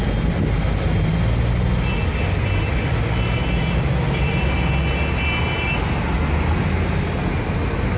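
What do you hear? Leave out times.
A column of farm tractors driving past, their diesel engines making a steady low rumble.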